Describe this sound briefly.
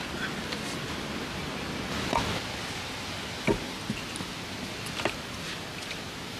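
Wood being chopped by hand.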